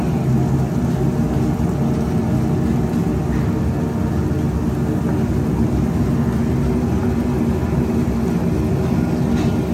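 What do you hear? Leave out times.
Steady low machine hum and rumble of commercial kitchen equipment.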